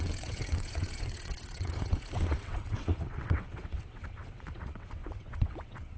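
Pedal drive of a Native Watercraft Slayer Propel kayak whirring as it is pedalled along. It makes a fine, rapid whir that stops about two and a half seconds in, followed by scattered light clicks and knocks.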